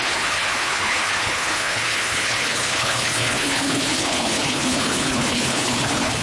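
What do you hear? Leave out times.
A field of dirt-track hobby stock cars racing by together, a loud, unbroken wash of engine and exhaust noise.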